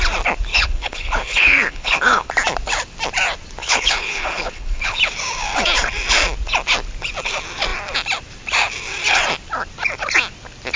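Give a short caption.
White stork chicks giving faint, repeated mewing begging calls, with short chirps throughout.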